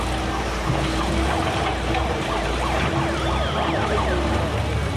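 Vehicle engines running with a steady low rumble. For a couple of seconds in the middle, a high wailing tone rises and falls rapidly over it.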